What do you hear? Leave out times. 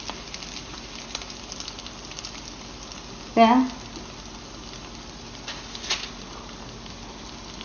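Potato patties frying in shallow oil in a pan: a steady sizzle with fine crackling.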